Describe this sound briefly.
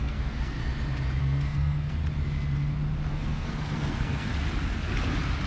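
Street traffic: cars passing, a continuous rush of tyres and engines.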